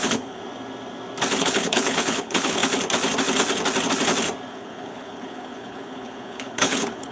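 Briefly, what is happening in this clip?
Teletype Model 33 teleprinter being typed on, its keyboard and print mechanism clattering in a fast, continuous chatter as each character is printed, over the steady hum of its running motor.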